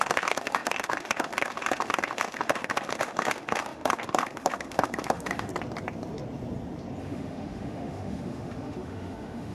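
Applause, with separate hand claps heard distinctly, for about six seconds, thinning out and then stopping. A low, steady street background remains afterwards.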